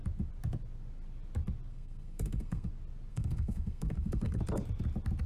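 Typing on a laptop's chiclet keyboard: rapid key clicks in bursts with short pauses between, the longest and densest run in the second half.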